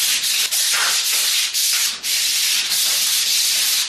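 Paper plates sliding under stockinged or bare feet across a hardwood floor, a rhythmic run of rubbing swishes, two or three a second, as the feet glide alternately in a skating motion.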